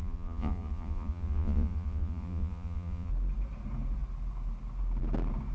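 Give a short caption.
2001 Jeep Wrangler TJ's 4.0-litre straight-six running through a muffler-back delete, a steady loud low rumble as the Jeep drives a dirt trail, with several short knocks over it.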